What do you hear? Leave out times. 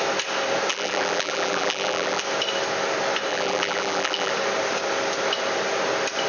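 Hand hammer striking a red-hot carbon-steel carving-tool blade on an anvil to straighten it.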